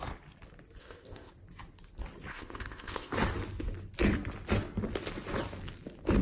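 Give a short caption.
Glossy slime mixed with small foam beads being squished, stretched and pressed by hands: irregular crackles and sharp pops, with a couple of brief quiet pauses.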